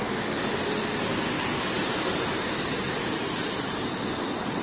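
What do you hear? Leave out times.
Steady city traffic noise from cars on a snow-covered road: an even hiss with no distinct events.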